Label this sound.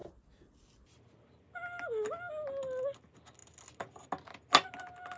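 cutlery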